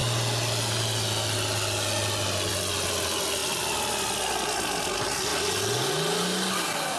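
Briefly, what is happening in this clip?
Diesel farm tractor pulling a weight-transfer sled, its engine running hard under load with the pitch sagging slowly as the sled bears down.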